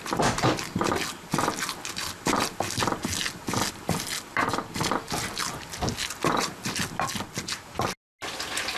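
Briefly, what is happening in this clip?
Fish paste being worked in a ceramic suribachi mortar with a wooden pestle: a quick run of knocks and scrapes. After a cut, a steadier wet stirring of the paste.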